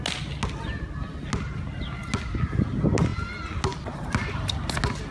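A basketball dribbled on a hard outdoor court: a series of sharp bounces, one every half second to a second, about eight or nine in all.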